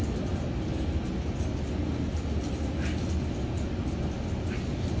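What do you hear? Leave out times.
Steady low room hum of machine noise.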